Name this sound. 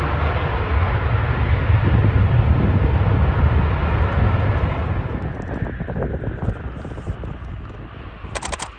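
jet aircraft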